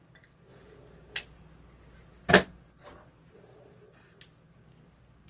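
Screwdriver and electric water heater thermostat being handled while its wires are swapped over: scattered small metallic clicks and taps, with one much louder knock about two and a half seconds in and a quick cluster of clicks near the end.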